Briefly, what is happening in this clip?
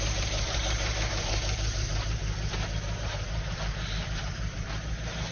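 GAZ-66's V8 petrol engine idling rough and misfiring, with a pulsing beat, running on only some of its eight cylinders. The owner puts the misfire down to spark plugs fouled from running flooded.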